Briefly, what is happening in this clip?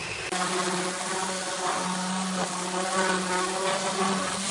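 Table saw cutting through wooden boards in several passes, a steady high whine over the cutting noise, with quieter gaps between cuts and a sharp click in one of them.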